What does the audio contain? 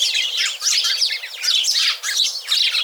Sound effects > Animals
flock of sparrows 1
Flock of sparrows chirping. Location: Poland Time: November 2025 Recorder: Zoom H6 - SGH-6 Shotgun Mic Capsule
flock, tweeting, birds, chirping, sparrow